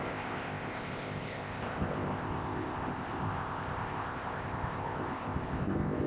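Street traffic noise: a steady rush of passing cars on the road, getting a little louder near the end.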